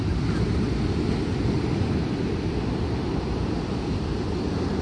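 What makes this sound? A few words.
ocean waves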